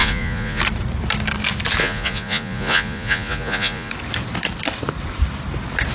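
Irregular sharp clicks and taps, a dozen or more at uneven intervals, from a small dog on a leash moving about on brick paving; the loudest comes near the end.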